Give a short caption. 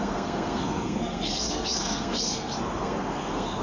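Small birds chirping.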